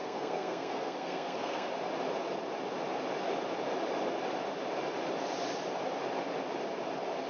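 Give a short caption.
Stockholm Metro C6 subway car running at speed, heard from inside the car: a steady rolling rumble of wheels on rails.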